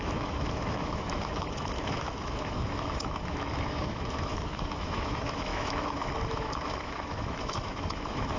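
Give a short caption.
Mountain bike rolling downhill on a gravel track: tyres rumbling and rattling over loose stones with wind buffeting the microphone.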